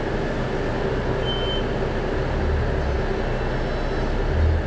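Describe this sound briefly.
Electric wood router on a pantorouter joinery machine running steadily at speed, a constant hum over machine noise, as its bit works into a clamped wooden workpiece.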